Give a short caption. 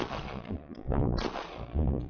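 Shadow Systems DR920 9mm pistol fired in slow aimed fire.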